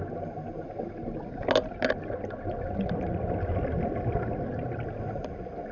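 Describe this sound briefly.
Scuba regulator breathing heard underwater: exhaled bubbles gurgling and rumbling in uneven surges.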